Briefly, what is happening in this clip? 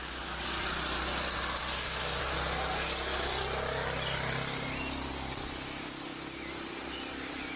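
Steady high-pitched drone of insects.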